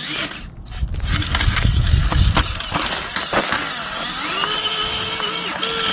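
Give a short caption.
Orlandoo 1/32 Toyota Tundra micro RC crawler driving over rocks and gravel: its small brushed gear motor and drivetrain whining, rising and falling in pitch with the throttle, mixed with clicks and knocks of the tyres and body on the stones.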